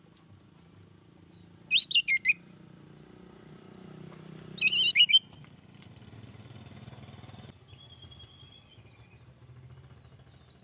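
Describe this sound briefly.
Orange-headed thrush (anis merah) singing.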